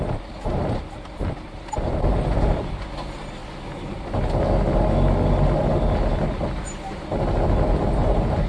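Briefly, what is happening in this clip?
Concrete mixer truck's diesel engine idling low.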